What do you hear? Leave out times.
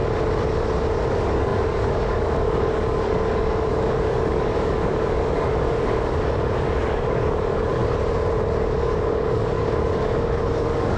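Jeep Renegade driving steadily: engine and tyre noise with a steady hum that holds one pitch throughout.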